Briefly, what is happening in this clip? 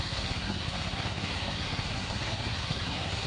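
Engine-driven bandsaw mill running steadily, its blade sawing through sengon wood.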